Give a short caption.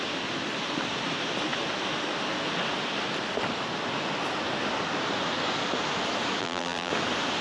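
Steady rushing of a 70-foot waterfall, an even unbroken wash of water noise, with a few light clicks scattered over it.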